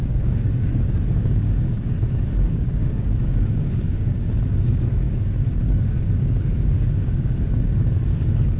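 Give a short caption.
Steady low rumble inside the cabin of a Boeing 737-700 moving on the ground, its CFM56-7B turbofan engines running with airframe and rolling noise.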